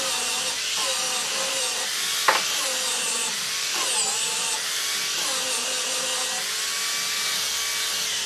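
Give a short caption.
Angle grinder with a sanding disc running against the edge of a pine wood ring, a steady high hiss of abrasive grinding on wood with a slightly wavering motor pitch.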